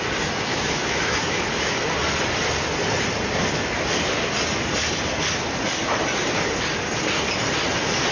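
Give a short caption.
Loaded and empty freight cars (gondolas, boxcars, a tank car) rolling past at close range, steel wheels clattering steadily over the rails with many short clicks.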